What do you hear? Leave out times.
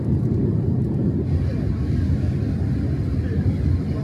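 Steady low roar inside the cabin of a Boeing 787 airliner in flight: engine and airflow noise. Its tone shifts slightly a few times along the way.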